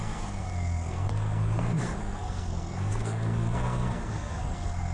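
2022 Scootstar 50cc scooter engine running on the throttle during a wheelie attempt, its pitch rising and falling a little. A couple of short clicks sound along with it.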